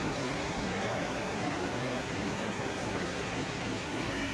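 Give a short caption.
Steady rushing of a mountain waterfall and its stream of falling and flowing water.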